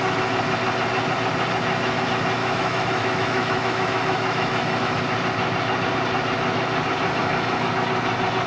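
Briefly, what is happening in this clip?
Metal lathe running with a workpiece spinning in its chuck.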